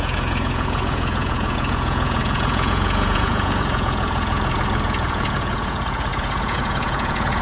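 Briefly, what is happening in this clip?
Massey Ferguson MF35 tractor engine running steadily while its front loader works.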